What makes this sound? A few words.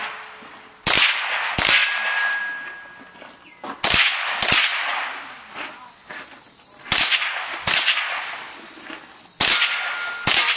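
handgun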